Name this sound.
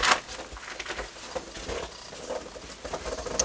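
snow crunching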